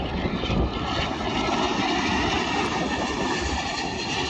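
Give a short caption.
Jet engines of an Airbus A320 airliner on short final and landing, a loud, steady rushing noise with a whine running through it.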